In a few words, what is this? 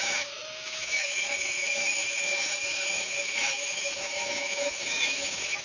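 angle grinder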